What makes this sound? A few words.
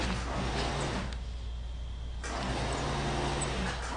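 scissors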